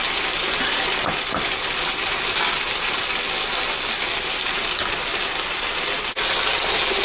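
Beef mince and onion filling sizzling steadily in a frying pan, with two short clicks of a metal spoon against the muffin tin about a second in.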